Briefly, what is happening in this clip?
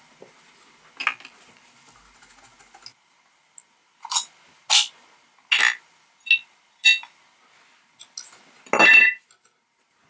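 Sparse clicks, taps and scrapes of a screwdriver and small metal parts as the aluminium handle of a vintage electric chainsaw is unscrewed and taken apart.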